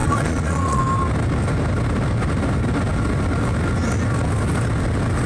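Steady interior noise of the Shanghai Maglev train running at speed: a loud low rumble with an even rush of air over it.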